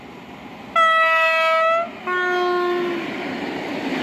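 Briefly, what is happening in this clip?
Regional passenger train's two-tone horn giving the Rp1 "attention" signal.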